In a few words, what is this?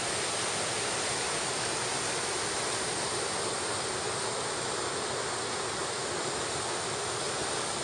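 river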